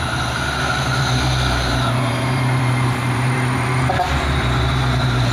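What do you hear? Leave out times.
Heavy truck engine running steadily.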